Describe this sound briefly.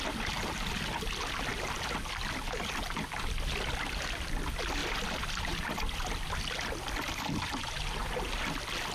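River water rippling and lapping against a kayak's hull as it moves downstream, with many small, irregular splashes.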